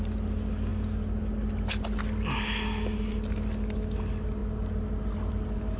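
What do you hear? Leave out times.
Steady low engine drone with a constant hum.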